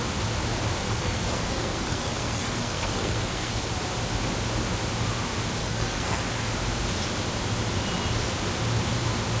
wind gusty through quiet studio full of junk wood rattle metal window frame trees hiss outside
recorded with Sony PCM-D50, Tascam DAP1 DAT with AT835 stereo mic, or Zoom H2
trees, full, outside, quiet, studio, junk, hiss, metal, window, gusty, rattle, wood